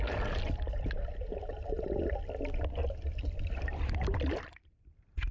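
Water sloshing and bubbling around an underwater camera while snorkeling, a loud, rough, splashy rush with a deep rumble. Just before 5 s it cuts out almost completely, then comes back as a short splash near the end.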